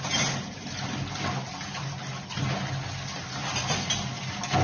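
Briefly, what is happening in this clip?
Kitchen tap running into a sink while dishes are washed by hand, with a few sharp clinks of dishes knocking together.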